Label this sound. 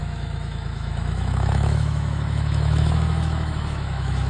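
tractor engine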